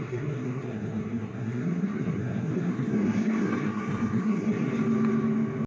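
Union Pacific coal train passing, with a steady low drone that grows louder in the second half and cuts off suddenly near the end.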